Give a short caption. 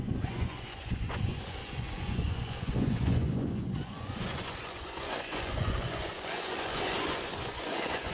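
Traxxas TRX-4 RC crawler driven fast over a gravel driveway on a 3S LiPo.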